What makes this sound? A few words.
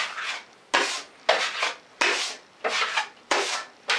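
trowel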